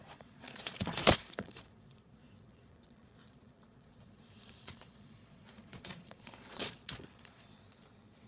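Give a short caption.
Shiny pink feather wand cat toy rustling and scraping on a rug as a kitten bats and grabs at it, in short irregular bursts.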